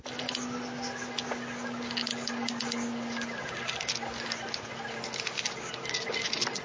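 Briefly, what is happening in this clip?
Small screwdriver clicking and scraping on the tiny screws of an early-2008 MacBook Pro's metal memory cover as they are turned out: light, irregular ticks, some in quick clusters.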